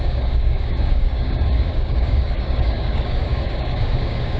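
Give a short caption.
Steady low rumble of a car driving slowly, heard from inside the cabin: engine and tyre noise, with a fainter hiss above.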